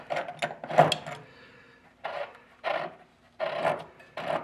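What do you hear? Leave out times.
Upper heating element of an electric water heater being unscrewed by hand and drawn out of its tank port: repeated scraping and rubbing strokes as the threads turn, with a gritty rasp from the scale-crusted element.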